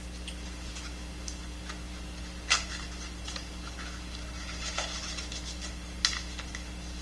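A cardboard knife box being opened by hand: a few light clicks and rustles of the lid and the plastic sleeve inside, two of them sharper than the rest. A steady low hum runs underneath.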